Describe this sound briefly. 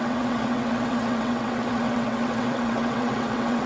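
Vertical milling machine running with a steady hum while an end mill cuts a 5/8-inch keyway full depth (5/16 inch) in one pass. The shaft is on a slow power feed of half an inch per minute under flood coolant.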